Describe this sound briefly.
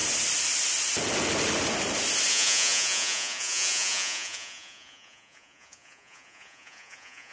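A fireworks castillo going off in a continuous barrage of rapid bangs and crackles.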